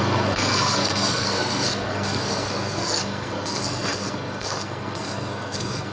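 Steady hiss over a low hum from operating-theatre equipment, fading slightly over a few seconds.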